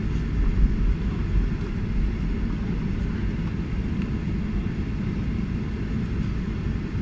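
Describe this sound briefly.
Cabin noise inside a Boeing 737-800 taxiing.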